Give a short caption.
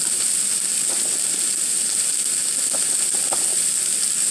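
Shrimp, an egg and fish balls sizzling on a hot grill pan, a steady hiss, with a few light clicks of a metal fork against the food and pan.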